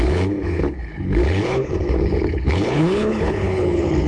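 Stage 2 tuned BMW M135i's turbocharged straight-six revved at standstill in about three quick blips, each rising and falling, heard from just behind the tailpipes with the exhaust set open. It is loud enough that the onlookers joke about the exhaust not being road-legal.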